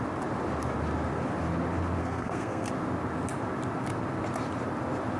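Adhesive tape being handled and wrapped around a cardboard core: faint scattered ticks and crinkles over a steady low hum.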